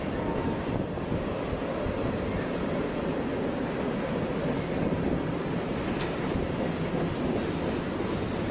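Freight train rolling past, a steady loud noise of railcars and wheels running on the rails.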